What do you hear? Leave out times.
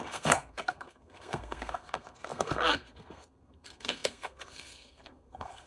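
Plastic food packaging being unpacked by hand: plastic wrap and film crinkling and tearing, and clear plastic lids being pulled off containers, in irregular bursts with brief pauses.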